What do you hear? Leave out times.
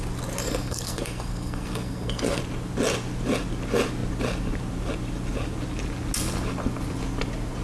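Chewing on peeled sugarcane: a run of crunchy bites and chewing of the fibrous, juicy pieces.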